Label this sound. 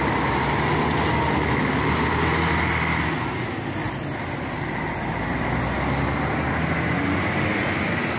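bus engine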